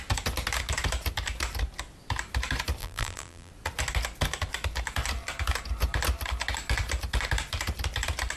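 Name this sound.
typewriter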